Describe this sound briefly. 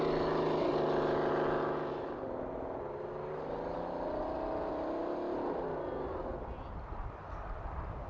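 Tamiya Toyota Tundra High-Lift RC truck's electric motor and gearbox whining.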